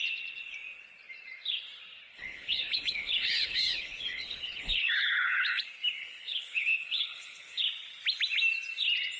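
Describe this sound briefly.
Several birds chirping and whistling together in short calls and trills.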